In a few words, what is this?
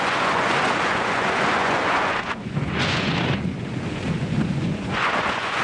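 wind noise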